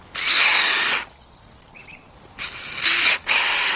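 Cordless drill run in short bursts of under a second each: one about half a second in, then three in quick succession near the end.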